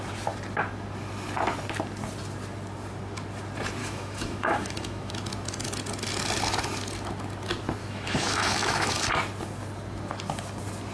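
Paper pages of a softcover storyboard booklet riffled and turned by gloved hands, rustling in two longer stretches past the middle, with several light taps and knocks of the booklet being handled and set down on a table. A steady low hum sits underneath.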